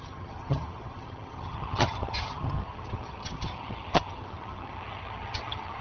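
A long-handled shovel digging into a mound of loose dirt: a few sharp scraping strikes of the blade, about two seconds apart, after a dull thump about half a second in, over a steady low rumble.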